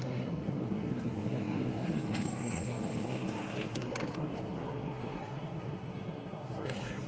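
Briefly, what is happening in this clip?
A steady low motor hum with a few light clicks and ticks over it.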